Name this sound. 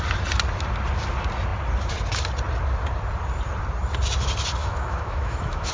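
seed packet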